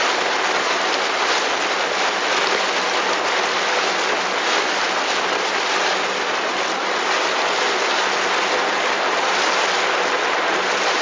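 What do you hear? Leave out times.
Steady rush of water with a low, even engine drone from a boat under way.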